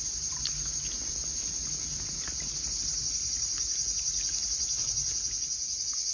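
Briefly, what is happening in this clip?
Steady, high-pitched chorus of insects.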